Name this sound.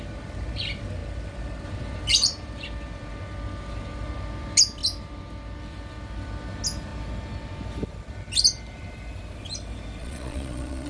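birds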